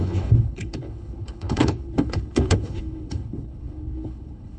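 A vehicle's power window motor runs and stops with a thump as the glass seats about half a second in. A series of irregular clicks and knocks follows over a low steady rumble.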